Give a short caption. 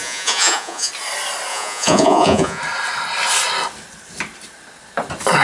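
Adjustable wrench gripping and working the stem of a Symmons tub/shower valve: metal scraping, rubbing and clicking in several irregular bouts.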